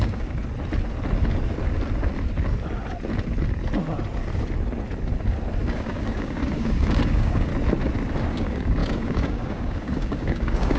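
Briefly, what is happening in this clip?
Wind rushing over the camera microphone and tyre rumble from a mountain bike riding fast down dirt singletrack, with scattered knocks and rattles from the bike over bumps.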